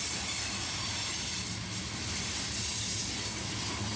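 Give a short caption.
Loaded coal hopper cars rolling past, with steel wheels clicking over rail joints and a thin, high wheel squeal.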